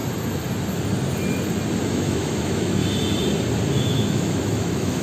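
Steady low rumbling noise with no clear pitch, with a few brief faint high chirps about three and four seconds in.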